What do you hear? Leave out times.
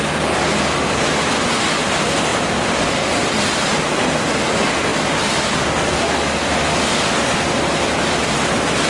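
Steady din of a fish-processing line: machinery running with a low hum under a continuous rushing hiss, with a few brief clatters of metal trays and fish being handled.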